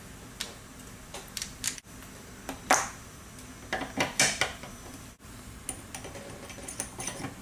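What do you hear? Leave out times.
Metal parts of a Lindova XT810/XT912 tool being handled and assembled: irregular clicks and clinks of metal on metal as the parts are fitted, turned and worked in a bench vise.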